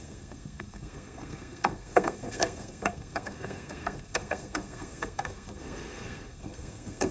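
Small irregular metal clicks and ticks of a hex driver turning in the propeller hub screws of a Freefly Astro drone as they are tightened to about 1.5 newton metres. The clicks begin about one and a half seconds in, with a quick burst of louder clicks near the end.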